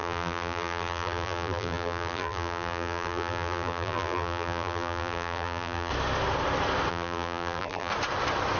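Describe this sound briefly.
Priestman Tiger vintage cable excavator's engine running steadily as the machine digs, with a few sharp knocks along the way.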